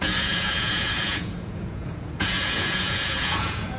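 Air permeability tester's injector-cleaning cycle: air rushing through the test nozzle in two steady hissing bursts of about a second each, with a quieter gap of about a second between them.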